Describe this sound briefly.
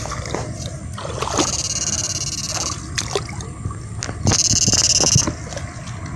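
Shallow water sloshing and splashing as someone wades through weeds, with scattered small knocks.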